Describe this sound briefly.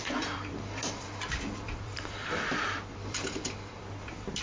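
Scattered light clicks and knocks from hands handling and positioning a wand-shaped LED work lamp on a flexible neck.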